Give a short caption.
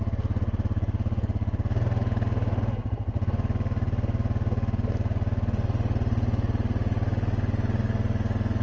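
Honda Rancher ATV's single-cylinder four-stroke engine running steadily while riding, with a few brief dips in engine note.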